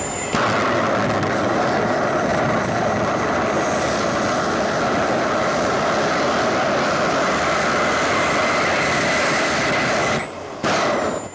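Homemade gas-turbine jet engine built from a truck turbocharger, mounted on a go-kart. It starts idling with a high whine, and about half a second in it is opened up to a loud steady jet roar held for about ten seconds. Near the end it is throttled back, with two short blasts of power as the high whine returns.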